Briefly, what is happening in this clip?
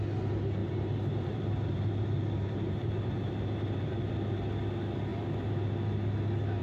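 Cabin noise of a Bombardier Q400 (Dash 8) turboprop on approach with its landing gear down: the loud, steady drone of its six-bladed propellers and PW150A engines, with a strong low hum.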